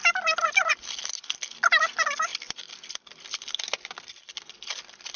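Plastic shrink-wrap on a product box crinkling and tearing as it is peeled off by hand, a dense run of sharp crackles.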